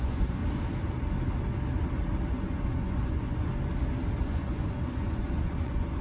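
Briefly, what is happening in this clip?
Steady low rumble of a car's engine and tyres heard from inside the cabin while driving slowly on a snow-covered road.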